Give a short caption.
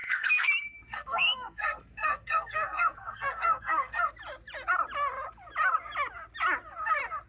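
Grey francolins calling: a fast, continuous run of harsh chattering notes with short rising whistled notes now and then.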